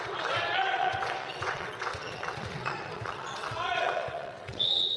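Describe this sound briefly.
Handball match in a sports hall: a ball bouncing on the court floor again and again, with players' voices calling out, echoing in the large hall.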